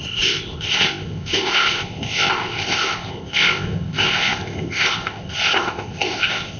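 Dry whole spices (red chillies, bay leaves, fennel and cumin seeds) being stirred with a spoon in an empty nonstick pan, with no oil. The spoon scrapes and rustles the spices over the pan in short strokes, about two a second.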